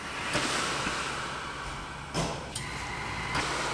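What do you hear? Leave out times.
Antunes countertop food steamer heating meat: a few sharp metal clanks of pan and lid over a low steady hum.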